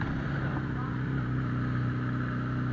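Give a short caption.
Suzuki Bandit 650N's carbureted inline-four engine running steadily while riding.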